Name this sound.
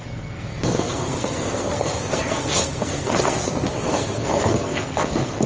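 dog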